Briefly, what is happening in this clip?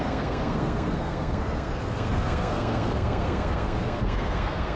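Small waves breaking and washing up a sand beach.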